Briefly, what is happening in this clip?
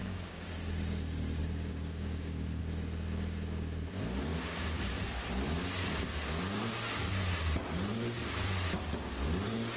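VW Golf 5 GTI's 2.0 TFSI turbocharged four-cylinder engine, heard through a Milltek exhaust.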